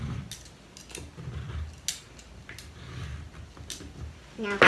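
Black crayon scratching on paper as it is drawn around an upturned bowl, with several light sharp clicks. A short voice sound about four seconds in is the loudest thing.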